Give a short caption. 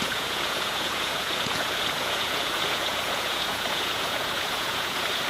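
Shallow stream running over stones and riffles: a steady, even rush of water.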